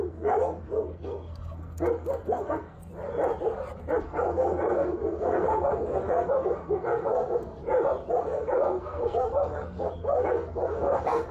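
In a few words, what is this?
dog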